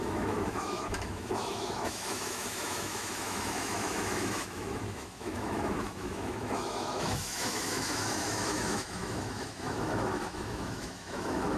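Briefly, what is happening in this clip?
Hot-water extraction carpet-cleaning wand running over carpet: a steady rushing hiss of vacuum suction and spray, with brief dips between strokes.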